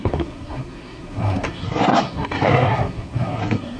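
Handling noise from a handheld camera being moved and set up: a sharp knock about a quarter second in, then a few seconds of rubbing and bumping.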